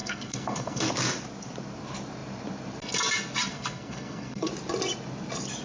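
Stainless steel cooking pot being handled, with pieces of sturgeon head set into it: a series of metal knocks and clinks, several clusters of them spread through.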